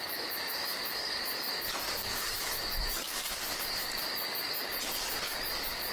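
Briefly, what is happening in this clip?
Night ambience of crickets chirping steadily in fast, even pulses, with a few short crunches of footsteps in dry leaves.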